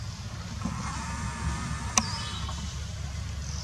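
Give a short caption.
Outdoor background.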